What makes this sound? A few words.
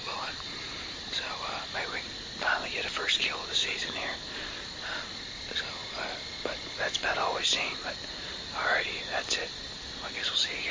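whispering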